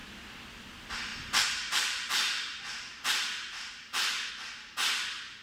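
Pneumatic air on a silicone-rim glass lid moulding machine: after a steady low machine noise, about seven sharp hisses of compressed air from about a second in, each starting suddenly and dying away quickly.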